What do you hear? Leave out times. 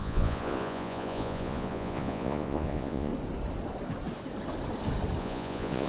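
Sea surf washing and breaking against the rocks below, swelling and easing, with wind buffeting the microphone.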